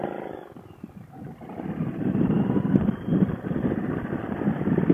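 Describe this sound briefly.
Harley-Davidson Sportster V-twin engine running under way with wind noise, heard narrow and muffled as through a helmet headset.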